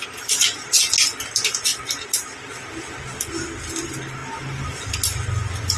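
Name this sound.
tweezers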